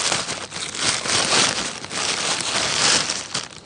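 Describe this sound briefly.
Plastic bags crinkling and rustling as they are handled and rummaged through, in uneven stretches of louder and softer rustling.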